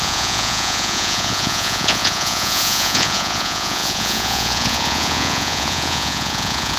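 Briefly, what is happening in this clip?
XCMG LW300KN wheel loader's diesel engine running steadily under load as it dumps, travels and scoops soil.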